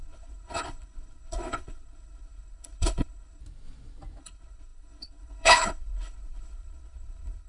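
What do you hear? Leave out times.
Handling clicks and small scissor snips as feathers are wound onto a hook in a fly-tying vise and trimmed. There are about five sharp clicks.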